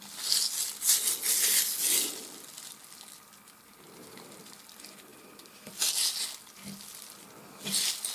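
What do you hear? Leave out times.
Palette knife scraping and spreading oil paint, in hissy strokes.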